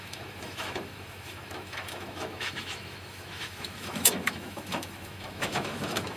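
Knocks and clatters of feet and hands on a 16 ft semi-V aluminum jon boat as a person climbs aboard from the trailer, with a loud bang about halfway through. A steady low hum runs underneath.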